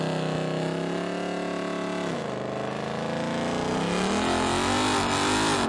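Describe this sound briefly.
Ford Mustang engine revving hard during a burnout, rear tyres spinning.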